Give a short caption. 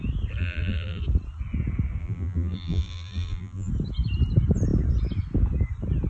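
Wind buffeting the microphone in uneven gusts, with animal calls in the background, short chirps and a few longer calls.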